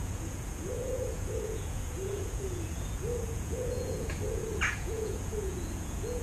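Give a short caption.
A pigeon cooing in a run of about ten short, low notes, faint against a steady low background.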